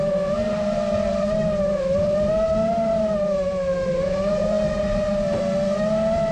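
FPV quadcopter drone's motors and propellers whining steadily, the pitch wavering up and down as the throttle changes.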